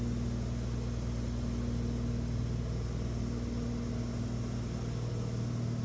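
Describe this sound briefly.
Cabin noise of a Beechcraft Baron 58P in cruise: its twin piston engines and propellers running steadily, a loud, even hum heard from inside the cabin.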